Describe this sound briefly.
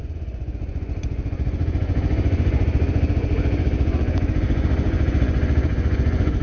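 Motorcycle engine idling with a steady, evenly pulsing low exhaust note.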